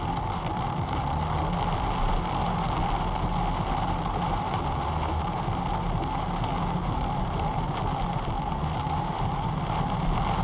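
Car driving on a wet road, heard from inside the cabin: steady engine and tyre noise.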